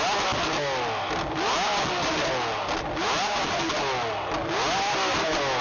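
Lamborghini Aventador LP700-4's V12 engine revved repeatedly while stationary: about five blips, one every second and a half, each climbing sharply and falling away slowly.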